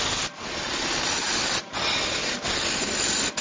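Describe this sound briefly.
Wood spinning on a lathe while a tool abrades it, giving a harsh, steady scraping hiss.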